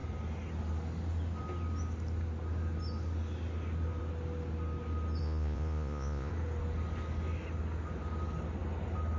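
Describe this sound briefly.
Heavy diesel construction machinery running with a steady low drone.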